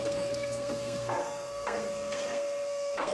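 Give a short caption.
Small geared DC motor of a homemade mini cement mixer whining steadily.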